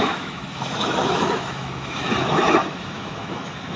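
Small waves breaking and washing up a sandy shore in the shallows. The wash surges and eases a few times and is loudest at the start.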